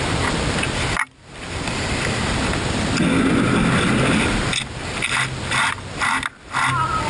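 Hands working on a Stihl top-handle chainsaw with its engine off: a series of short mechanical clicks, knocks and scrapes, bunched in the second half.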